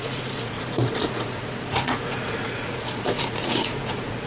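A few light knocks and clicks of plastic paint cups being handled and set down on a plastic tray, the sharpest about a second in, over a faint steady hum.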